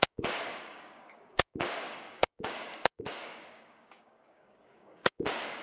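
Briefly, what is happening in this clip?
AK-47 assault rifle firing 7.62×39 mm rounds as single shots, about eight sharp cracks spaced irregularly, each with a long echoing decay.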